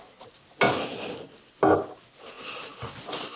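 An adjustable wrench working a thin bolt on a motorcycle cylinder head, with metal-on-metal tool sounds. There is a short scrape about half a second in, a sharp knock a second later, then faint small ticks.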